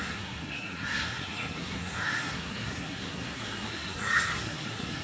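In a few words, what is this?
bird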